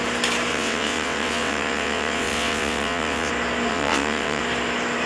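Steady hum of an electric floor fan running, with a few light clicks from the tripod's phone holder being handled, the clearest about four seconds in.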